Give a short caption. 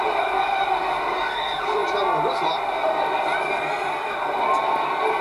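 Muffled speech and arena sound from a wrestling broadcast played back through a speaker and picked up by the room microphone, too indistinct to make out words.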